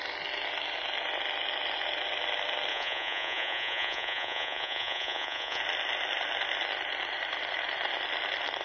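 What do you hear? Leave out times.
Eurosonic EU40 27/81 FM CB handheld's speaker hissing steadily with open-squelch receiver noise, no station coming through.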